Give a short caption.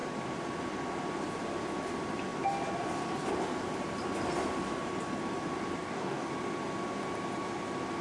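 Cabin noise inside a moving TTC transit vehicle: the steady drone of the running vehicle with a constant high whine.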